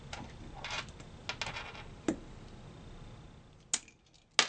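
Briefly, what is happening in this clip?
Irregular sharp clicks and clacks of banana plugs and alligator clips being unplugged, clipped and handled while test leads are swapped from one cable to the next.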